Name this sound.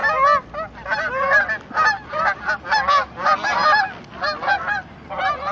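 goose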